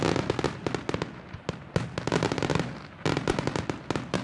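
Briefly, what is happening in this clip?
F.lli Di Ponio aerial firework shells bursting: a handful of separate loud bangs, each echoing away.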